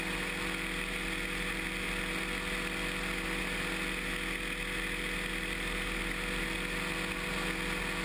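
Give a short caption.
Paramotor engine and propeller running loud and steady, the pitch holding constant throughout.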